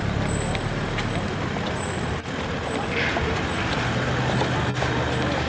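Outdoor hubbub of indistinct voices mixed with vehicle and traffic noise, over a steady low hum.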